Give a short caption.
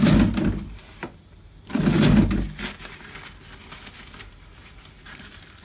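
Paper tissue rustling and crinkling faintly as it rubs a small plastic nebulizer part dry.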